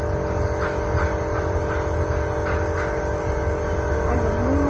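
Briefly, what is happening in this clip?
Steady motor hum with a low rumble underneath, holding one even pitch throughout.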